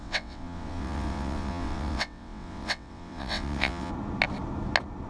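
Low steady road and engine rumble inside a moving vehicle's cabin, with about eight sharp clicks or knocks at uneven intervals, as something in the cabin rattles.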